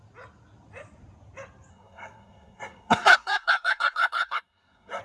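Small dog barking: faint barks about every half second, then about two and a half seconds in, a loud fast run of about ten high yips.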